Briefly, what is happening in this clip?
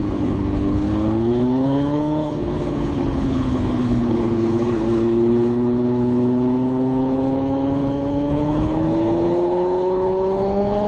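Honda Hornet's inline-four engine under way, its pitch climbing with the throttle and dropping at gear changes and when easing off, several times over, with steady wind rush underneath.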